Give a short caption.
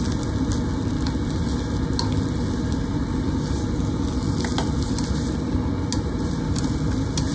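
Thin layer of beaten egg sizzling steadily in an oiled frying pan as it is rolled into a tamagoyaki with chopsticks. A few sharp clicks of the chopsticks against the pan are heard over the sizzle.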